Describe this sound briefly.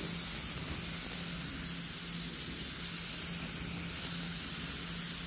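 Compressed-air paint spray gun hissing steadily as it sprays primer, over a steady low hum.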